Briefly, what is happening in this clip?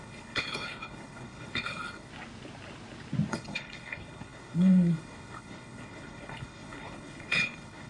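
Metal forks clinking and scraping on ceramic plates as people eat: several separate sharp clinks with a short ring.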